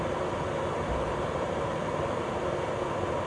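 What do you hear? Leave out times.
Electric nail drill (e-file) running steadily at around 5,000 rpm, its bit grinding over the nail plate and working the cuticle away from the nail.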